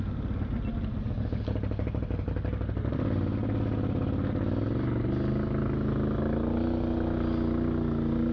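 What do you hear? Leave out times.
ATV engine running while riding, its pitch dipping and climbing back several times as the throttle eases off and opens again, over tyre and trail noise.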